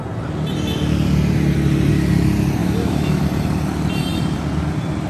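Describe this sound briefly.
Street noise with motor vehicles passing and horns sounding.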